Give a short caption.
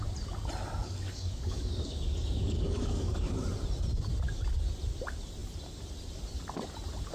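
Riverbank ambience while a hooked carp is played: small birds chirping over a steady low rumble.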